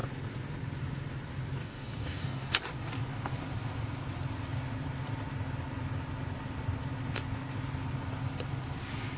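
Steady low hum of a car with the ignition on, heard from inside the cabin, with a few sharp clicks scattered through it, the loudest about two and a half seconds in.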